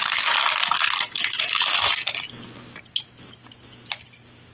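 Thin clear plastic bag crinkling and rustling as a small die-cast toy car is worked out of it, stopping about two and a half seconds in. Two light clicks follow as the car is handled.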